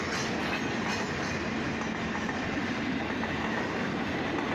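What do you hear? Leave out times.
Freight cars of a long train rolling past close by: steady noise of steel wheels on the rails with rattling of the cars, even in loudness throughout.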